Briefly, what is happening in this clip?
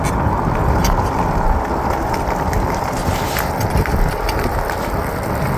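Wind buffeting the microphone of a bicycle rider, a steady low fluctuating noise, mixed with the tyres running on pavement and scattered light clicks and rattles from the bike.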